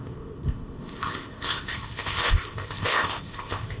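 A sports-card pack's wrapper crinkling and tearing as it is opened by hand, in several short crackles, the loudest about three seconds in.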